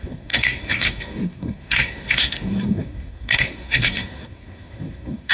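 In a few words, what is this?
toy crocodile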